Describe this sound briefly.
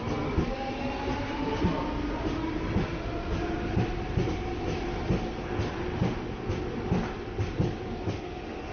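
DSB S-tog SA-class electric suburban train arriving at a platform and passing close by: wheels clicking over rail joints over a steady rumble, with the electric drive's whine slowly falling in pitch as it slows.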